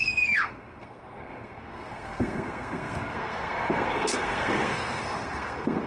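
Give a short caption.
Fireworks.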